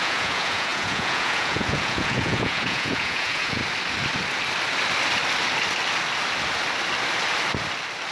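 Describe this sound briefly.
Heavy rain pouring down in a loud, steady hiss, with low gusty rumbles coming through now and then.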